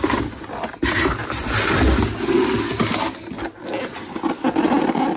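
Cardboard packaging being handled: a boxed figure slid out of a cardboard shipping carton, with scraping and rustling and a dull bump about one and a half seconds in.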